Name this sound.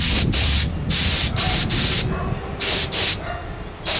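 spray gun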